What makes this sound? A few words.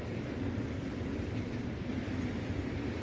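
freight train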